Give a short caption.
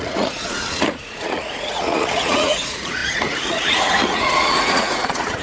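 Radio-controlled trophy trucks racing on dirt. Their motors whine, rising and falling in pitch with the throttle, over the rush of tyres on the track, with a few sharp knocks.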